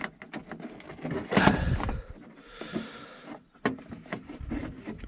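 Clear plastic car bulb-kit case being handled and opened, with a string of small plastic clicks and knocks and a louder rubbing scrape about two seconds in.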